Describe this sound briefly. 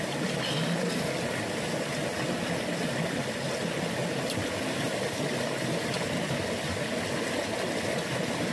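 Steady rush of a shallow, rocky stream flowing over stones.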